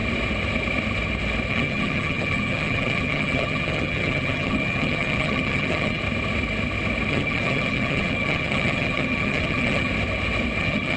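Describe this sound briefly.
Dirt-track race car's engine running steadily at a standstill, heard from inside the car through the in-car camera, with no revving.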